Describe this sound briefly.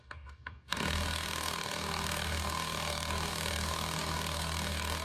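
Cordless impact driver running bolts into a tractor seat pan in long bursts.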